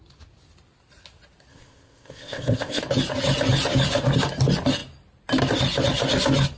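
Wire whisk beating flour batter in a glass bowl, the wires scraping against the bowl in rapid strokes. Two bouts of whisking, starting about two seconds in, with a brief pause near the middle.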